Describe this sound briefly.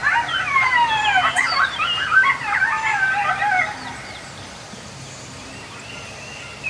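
Coyote pup howls and yips, many high wavering calls overlapping and sliding down in pitch.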